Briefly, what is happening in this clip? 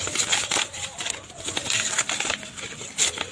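Paper envelopes being opened and paper banknotes rustling and crinkling as they are pulled out and handled, in irregular bursts, with now and then a short tearing sound.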